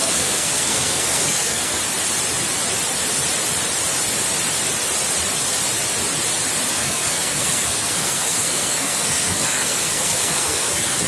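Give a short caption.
Steady rush of a waterfall pouring onto rocks and the stream below, heard close by.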